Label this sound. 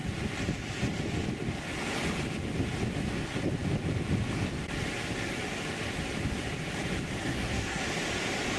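rushing noise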